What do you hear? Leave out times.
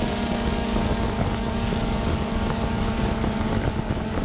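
Quadcopter drone's electric motors and propellers whining loudly, picked up by the GoPro camera riding on the drone.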